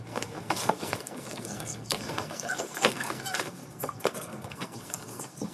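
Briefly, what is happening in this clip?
Handling noise as camping gear is unpacked: irregular rustles, clicks and light knocks from a rucksack, a cardboard box and a sleeping mat being moved about and laid out in a dome tent.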